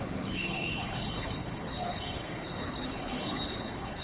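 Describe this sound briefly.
Street background noise: a steady hum of traffic, with faint, high children's voices now and then.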